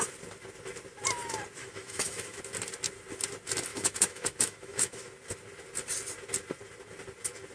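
Kittens squealing while they jostle at a nursing mother cat: a high mew falling in pitch at the start and a shorter one about a second in, followed by a stream of small clicks and scuffles.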